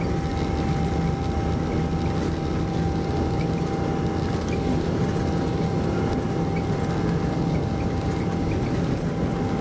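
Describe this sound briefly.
Boeing 777-200 jet engines at takeoff thrust, heard inside the cabin: a loud, steady rumble through the takeoff roll and climb-out.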